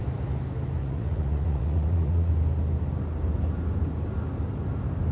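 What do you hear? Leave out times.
KiHa 183 series diesel railcar's engines running with a steady low drone as the train moves away along the track, with wheel and rail noise.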